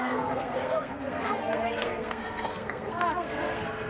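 Distant, unintelligible shouts and calls from players and spectators at an outdoor youth soccer game, over a steady low hum.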